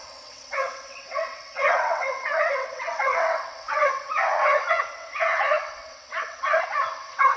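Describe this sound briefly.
Hunting dogs baying over and over, calls coming in quick succession, while in chase of a paca.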